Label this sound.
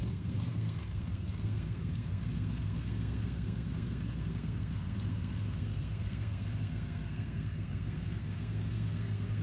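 engine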